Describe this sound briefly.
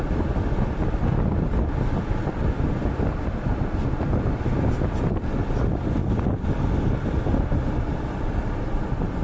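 Steady road and wind noise from a moving vehicle, heard from inside it, with most of the sound low down and no change in level.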